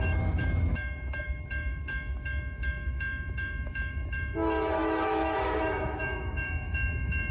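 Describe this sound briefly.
Diesel locomotive air horn blowing five chord blasts in a grade-crossing sequence.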